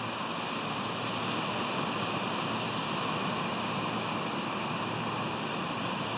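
Steady rushing of wind and surf on the nest camera's microphone, even and unbroken, with no eagle calls.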